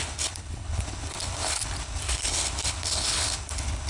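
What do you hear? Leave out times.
Dry fallen leaves rustling and crunching as someone moves and steps about in the leaf litter, with scattered small sharp clicks and snaps.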